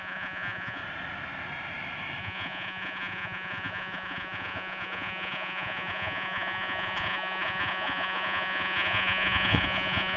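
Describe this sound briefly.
Embraer E190's twin General Electric CF34-10E turbofans at takeoff power during the takeoff roll: a steady jet roar that grows gradually louder.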